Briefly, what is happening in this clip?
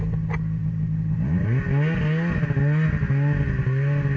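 Snowmobile engine running under load uphill.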